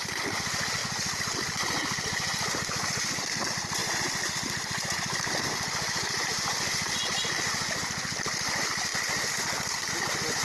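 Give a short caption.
Water splashing and churning as a net crammed with fish is worked in a pond, the fish thrashing and leaping at the surface with many short crackling splashes.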